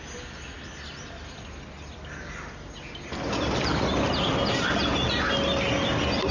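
Outdoor ambience of birds chirping over a steady background hush, faint at first and then coming in much louder about three seconds in.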